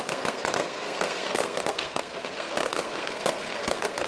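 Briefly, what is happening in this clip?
Aerial fireworks display.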